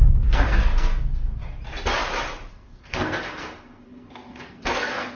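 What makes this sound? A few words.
refrigerator door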